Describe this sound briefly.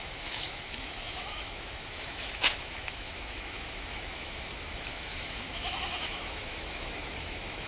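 Goats biting and tearing at the rind of jackfruit hanging from a tree: scattered crunching clicks over a steady low background.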